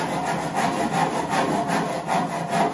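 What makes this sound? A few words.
hand saw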